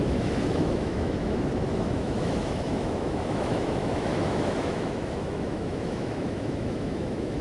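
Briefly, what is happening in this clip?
Ocean surf breaking and washing up a sandy, pebbly beach: a steady low rumble of waves, with the hiss of foam swelling a few times as waves run up the shore and draw back.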